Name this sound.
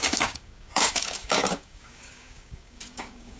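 screw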